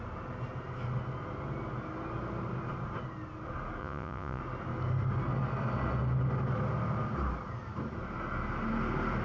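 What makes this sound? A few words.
truck engine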